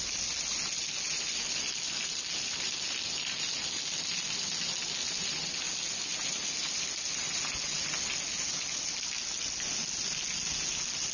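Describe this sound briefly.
Heavy rain falling steadily on a flooded street and puddles, a constant hiss of drops splashing on water.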